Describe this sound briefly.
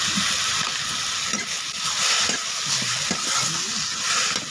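Tomatoes and brinjal frying in hot oil in a metal kadai: a steady sizzling hiss that slowly eases. A steel ladle stirs and knocks against the pan.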